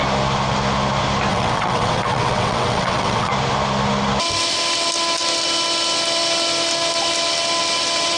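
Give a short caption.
A few light metallic clicks of hand tools over a steady hum.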